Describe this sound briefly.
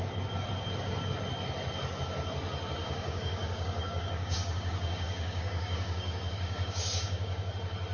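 Diesel-electric locomotive of an intercity passenger train running under power as it passes close by and accelerates.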